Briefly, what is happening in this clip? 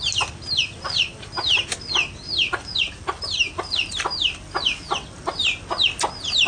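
Chickens calling.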